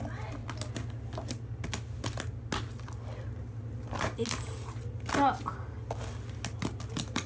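Slime being squeezed, stretched and pressed by hand, giving a string of small clicks and pops with a few sharper pops near the middle.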